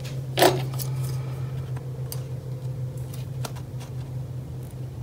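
Paper and chipboard being handled, with a few light clicks as a small metal hand-held hole punch is worked onto the paper; the sharpest click comes about half a second in. A steady low hum runs underneath.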